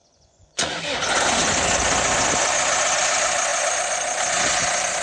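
Diesel tractor engine running steadily, its sound coming in suddenly about a second in.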